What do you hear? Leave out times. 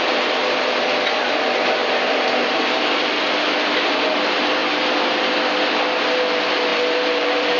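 Corn-stick production machinery running: a loud, steady mechanical din with several humming tones that change pitch a few times along the way.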